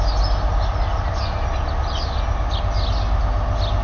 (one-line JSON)
{"title": "Fruitlands, Malvern, UK - Birds, Bees, 2 Trains and a Car", "date": "2017-07-16", "description": "Recorded outside the front window with Sound Devices 744 and a pair of DPA 4060 Omni Mics. Loads of Bee's buzzing in the bush and some birds. A train pulls up to wait by the tunnel through the Malvern Hills, a car drives past then another train.", "latitude": "52.09", "longitude": "-2.33", "altitude": "109", "timezone": "Europe/London"}